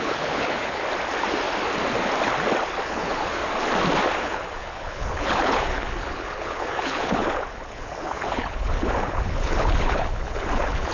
Klebark Wielki, Jezioro jesienne - waves on a lake 'Klebarskie'
Waves on a lake in a windy day of autumn.